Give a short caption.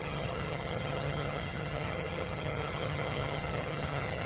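Steady rumble and hiss of a moving vehicle.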